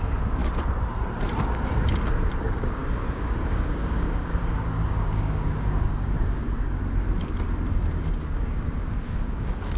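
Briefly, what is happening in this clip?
Wind and road noise on a GoPro's microphone while riding a bicycle through city streets: a steady rumble with passing traffic, broken by scattered sharp clicks and rattles.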